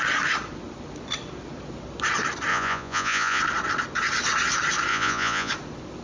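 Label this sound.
pen nib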